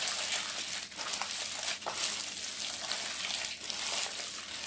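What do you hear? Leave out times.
Gloved hand mixing julienned radish and green onions through wet red chili kimchi seasoning in a plastic basin: a continuous, irregular wet rubbing and rustling.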